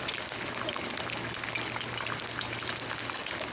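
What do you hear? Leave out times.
Egg frying in oil on a hot griddle pan.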